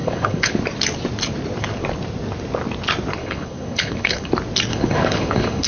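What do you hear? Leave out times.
Close-miked chewing of a full mouthful of food, with scattered wet mouth smacks and clicks at irregular intervals.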